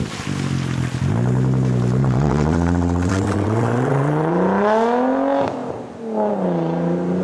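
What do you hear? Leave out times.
Audi B5 S4's twin-turbo 2.7-litre V6 through a custom 4-inch single exhaust with a Vibrant muffler, idling with a few sharp throttle blips.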